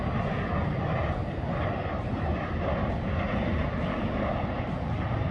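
Jet engines of two fighter jets flying overhead in close formation, a steady loud rushing jet noise.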